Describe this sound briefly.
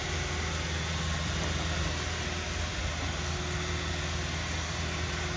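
A crane barge's engine runs steadily with a low, even hum while the crane works.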